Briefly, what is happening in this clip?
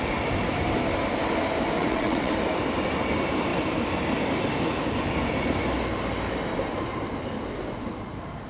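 Südostbahn (SOB) electric multiple unit passing close by, its wheels running on the rails with a steady whine over the rumble.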